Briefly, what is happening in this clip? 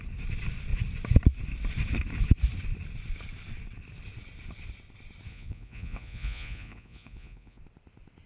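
Skis scraping and hissing over snow during a run through trees, with wind buffeting the camera microphone.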